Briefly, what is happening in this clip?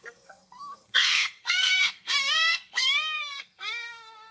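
Husky puppies howling: a few faint whimpers.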